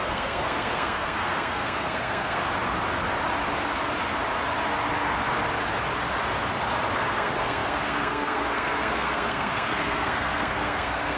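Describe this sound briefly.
Jet airliner engine noise.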